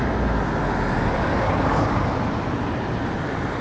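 Road traffic on a city street: motor vehicles, including a minibus, passing with steady engine and tyre noise.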